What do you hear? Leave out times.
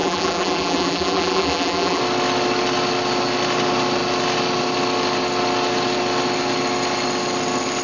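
Bandsaw running with a steady motor hum as its blade cuts into a wooden lure blank held in a square jig, shaping the scoop on top of the head.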